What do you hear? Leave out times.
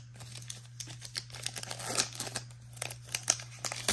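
Foil-lined plastic wrapper of a Donruss basketball card pack crinkling and tearing as it is peeled open by hand, in irregular crackles. A steady low hum sits underneath.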